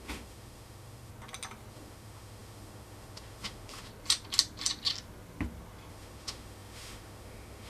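Hands handling rangefinder binoculars and unscrewing the battery compartment cap: a few faint clicks, then a cluster of sharp small clicks and scrapes about three and a half to four and a half seconds in as the cap is twisted, and a soft knock shortly after.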